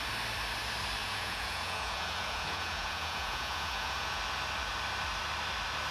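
Hamilton HPC002 electric heat gun running, its fan blowing a steady rush of hot air with a thin high whine, aimed at pre-glued edge banding to melt its heat-activated adhesive.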